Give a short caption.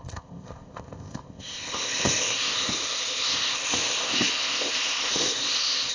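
A few light clicks and rattles of tools being handled.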